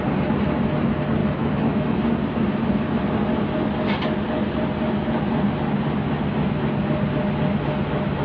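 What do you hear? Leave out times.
Diesel engine of a standing HBU-20 diesel-electric locomotive idling with a steady low hum.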